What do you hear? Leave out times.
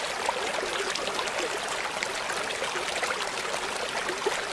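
Rain falling: a steady hiss of water dense with small pattering drops.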